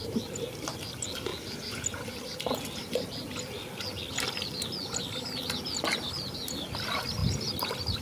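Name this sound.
bird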